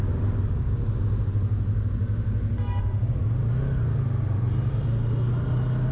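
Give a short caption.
Yamaha R25 sport bike's parallel-twin engine running at low revs.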